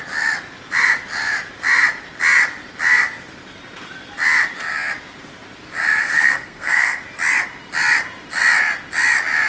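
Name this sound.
crow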